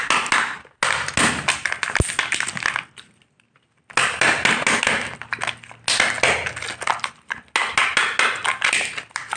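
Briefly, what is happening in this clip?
Kinder Joy eggs' plastic shells and foil seals handled and peeled close to the microphone: loud crinkling and crackling in about five bursts, each stopping suddenly before the next.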